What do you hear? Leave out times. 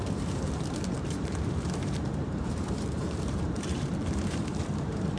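Clear plastic packaging crinkling and crackling irregularly as packaged garments are handled on a hook rack, over a steady low hum of store background noise.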